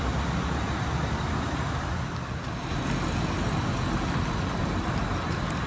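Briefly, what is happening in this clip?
Road traffic noise.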